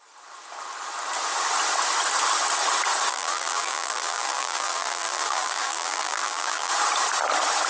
still waters and the odd waterboatman?